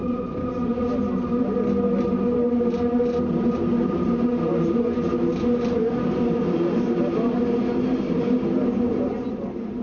12 million people means of transport. Metro of Paris is where society is classless.
Paris, France, December 2010